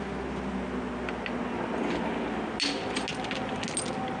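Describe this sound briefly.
Flint being knapped.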